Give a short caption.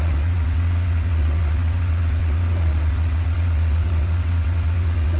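Concrete pump running steadily, a loud low drone with a faint regular pulse, as concrete is pumped through the hose into a foundation footing.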